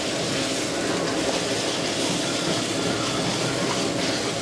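A metal ladle scraping and stirring onion and ginger-garlic masala frying in oil in an iron kadai, with steady sizzling and a fast, continuous rattle of metal on metal. The masala is being fried well so that the oil comes out of it.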